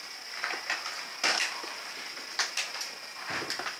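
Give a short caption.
Small LEGO Mindstorms robot driving slowly: a steady high whine from its motors, with scattered light clicks and taps.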